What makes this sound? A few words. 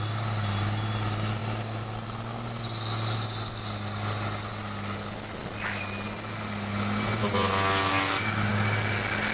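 truck engine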